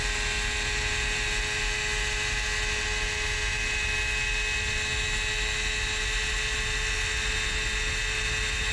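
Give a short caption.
Phantom X1 ultralight aircraft engine and propeller at low, varying rpm while taxiing.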